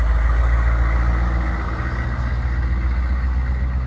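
Hummer H1 engine running at low, steady revs as the truck crawls off through snow, a deep rumble that grows slightly fainter as it moves away.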